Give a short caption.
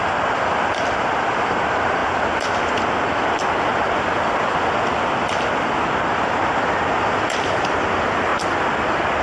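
Softball fielding practice.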